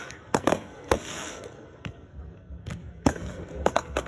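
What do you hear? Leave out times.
Fireworks going off.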